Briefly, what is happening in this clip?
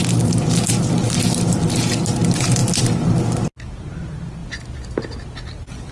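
Blue slime squeezed and worked between two hands, a dense run of wet crackles and pops that stops abruptly.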